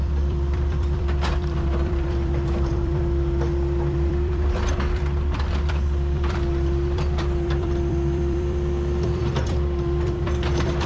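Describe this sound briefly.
Excavator's diesel engine running steadily with a constant low drone and a steady higher hum over it, with scattered clanks and knocks as the machine works.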